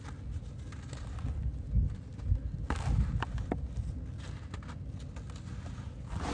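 Soft sand-cement lumps crumbled by hand into a basin of shallow water: gritty crunching and crackling, with a few sharper cracks a little after three seconds and a longer hiss of falling crumbs and powder from about six seconds in.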